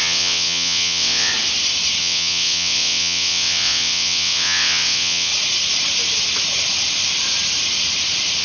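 Steady high-pitched hiss at an even level, with faint voices underneath.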